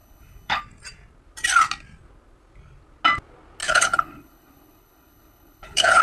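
A spoon clinking and scraping against a small glass bowl as thick chili paste is spooned into it. There are about five short clinks and scrapes, and the longest and loudest comes near the end.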